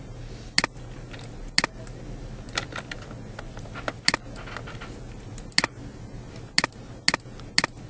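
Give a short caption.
Computer mouse button clicking.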